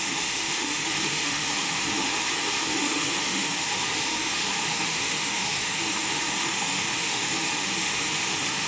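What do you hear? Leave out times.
Logik L612WM13 washing machine taking in water.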